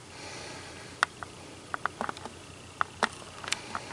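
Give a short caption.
Deer chewing apple pieces.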